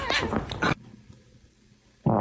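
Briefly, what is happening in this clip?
Long-haired tabby cat yowling in drawn-out, wavering meows.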